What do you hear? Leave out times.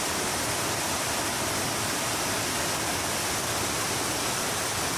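Shallow stream flowing over rocks: a steady, even rush of water.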